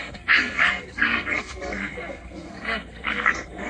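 A French Bulldog and a Chihuahua puppy play-fighting, with a string of short yips and barks.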